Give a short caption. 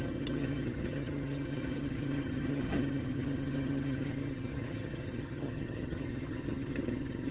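Yamaha XT225's single-cylinder engine running at a steady cruise, with the tyres crunching over loose gravel and small stones ticking.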